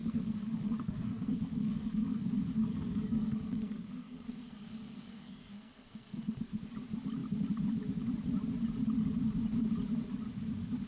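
Underwater rumbling and gurgling of a scuba diver's exhaled bubbles streaming past the camera housing, in two long breaths with a quieter stretch and a soft hiss between them about three and a half to five and a half seconds in.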